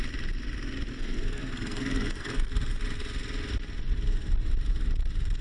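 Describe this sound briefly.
Single-cylinder diesel engine of a two-wheel walking tractor running under load as it hauls a trailer of rice sacks.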